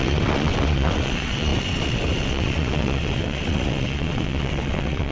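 Motorcycle engine running while riding, under loud, steady wind rush on the microphone.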